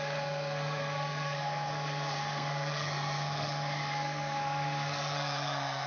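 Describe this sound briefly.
Oliver farm tractor's engine running hard under load while pulling a weight-transfer sled, holding a loud, steady note.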